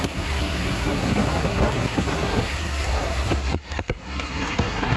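Wind buffeting the microphone over the steady rush of Horseshoe Falls' falling water and spray. The sound cuts out briefly a few times about four seconds in.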